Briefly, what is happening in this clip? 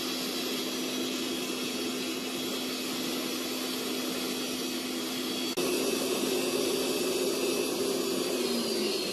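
Air blower forcing air into a homemade forge: a steady rushing hum with a constant low whine, the sound of the forge being run hot to heat the knife blade.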